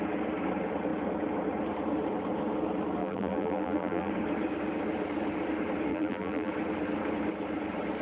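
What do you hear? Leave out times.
Nanchang CJ-6 trainer's nine-cylinder radial engine running steadily at low power, heard from inside the cockpit.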